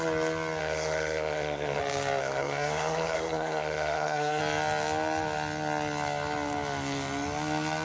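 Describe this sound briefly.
Heavy-lift multirotor drone hovering, its propellers giving a steady buzz whose pitch wavers up and down as the motors keep adjusting speed to hold position.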